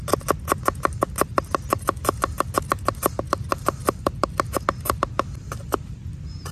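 Knife chopping an onion: rapid, even strikes about seven a second, pausing briefly near the end before starting again.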